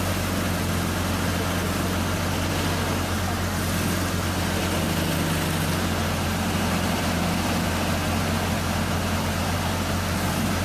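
1985 Toyota 4x4 pickup's engine running steadily at low revs under load as the truck crawls through deep mud, the revs rising slightly about halfway through.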